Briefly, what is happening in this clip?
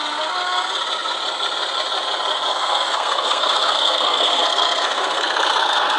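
Model Class 24 diesel's Loksound 5 sound decoder playing a Class 25 sound file through a small sugar-cube speaker: a Sulzer diesel engine running under power.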